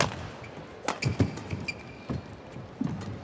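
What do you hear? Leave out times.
Badminton rally.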